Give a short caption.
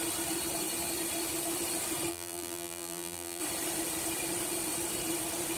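Horizontal band sawmill running, its blade cutting lengthwise through a large timber slab: a steady machine hum with a high hiss.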